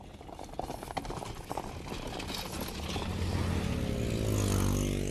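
Racing bullock carts clatter past, then a motorcycle engine passes close by, its pitch falling as it goes past and loudest about four and a half seconds in.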